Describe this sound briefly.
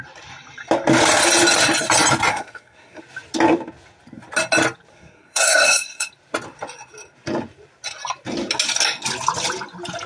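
Dishes being washed by hand: plates and cutlery clinking and knocking against each other.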